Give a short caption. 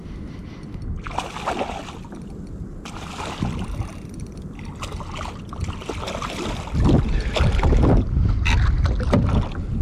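Wind rumbling on the microphone aboard a kayak, mixed with irregular knocks and water sounds from the boat.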